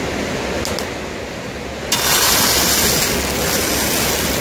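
Two quick clicks, then about two seconds in a steady hiss starts abruptly: chapati batter sizzling in a hot pan on a wood-burning hobo stove.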